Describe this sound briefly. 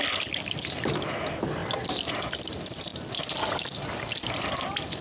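Running water trickling and splashing, with many irregular drips and splashes.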